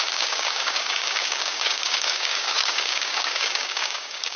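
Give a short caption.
Blizzard ambience.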